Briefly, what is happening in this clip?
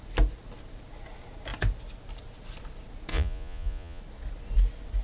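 Football trading cards being handled and flipped through one by one: an uneven string of light clicks, slides and soft taps as the cards are moved against each other and set down.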